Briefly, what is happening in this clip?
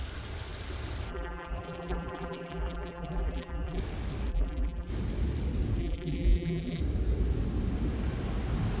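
A low rumbling noise that slowly swells louder.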